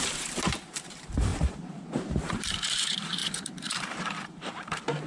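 Footsteps in shallow snow over leaf litter, with twigs and conifer branches brushing and scraping against the walker, in irregular clicks and scrapes; a longer rustle of branches comes about three seconds in.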